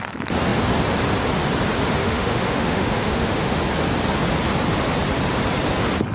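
Swollen floodwater torrent pouring past a bridge: a steady rush of water that starts suddenly about half a second in and stops suddenly near the end. Before it come scattered drips of rain.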